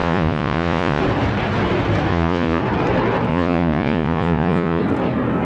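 Rocket motor of a Patriot surface-to-air missile at launch: a steady rushing noise that holds at an even level with no break.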